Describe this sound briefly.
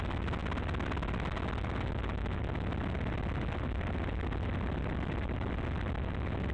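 Small piston helicopter in flight, heard from inside the cockpit: engine and rotor running as a loud, steady low drone that never lets up.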